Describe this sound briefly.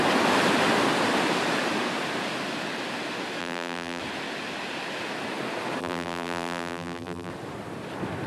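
Sea surf: waves breaking and washing against a sea wall, the rushing noise swelling and ebbing in slow surges. Three surges are loudest.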